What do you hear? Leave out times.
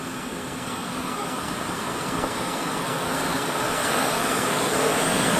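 Toyota Land Cruiser's 4.2-litre turbo-diesel engine running at low revs as the 4x4 crawls over a rutted forest track, growing steadily louder as it comes close.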